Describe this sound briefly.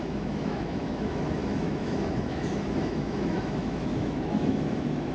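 Stockholm Metro C15 train running at speed, heard from inside the car: a steady low rumble of wheels on rail.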